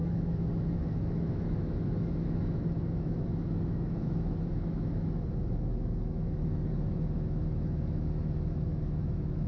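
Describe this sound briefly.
1985 GMC 3500's 6.2-litre Detroit Diesel V8 running steadily at road speed, heard from inside the cab, under the hiss of tyres on a wet road.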